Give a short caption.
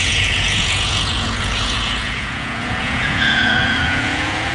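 Car engine revving up under tire-smoking wheelspin.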